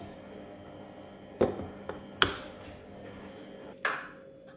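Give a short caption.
Wooden spoon knocking and scraping against a ceramic bowl as flour is spooned in.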